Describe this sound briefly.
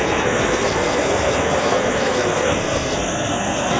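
Oxygen escaping under pressure from a leaking tanker line.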